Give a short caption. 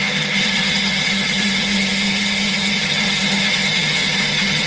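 Motorcycle engine droning steadily at motorway cruising speed, with wind and road noise.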